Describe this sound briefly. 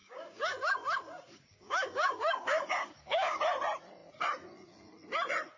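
Street dog barking at a person: quick runs of short barks.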